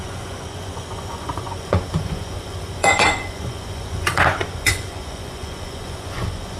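A metal pot knocking and clanking against a portable burner stove: a single knock about two seconds in, a loud ringing pair about three seconds in, and a cluster of three knocks around four and a half seconds.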